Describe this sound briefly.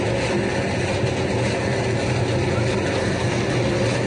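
A motor-driven water pump running steadily: an even hum with several low steady tones that does not change.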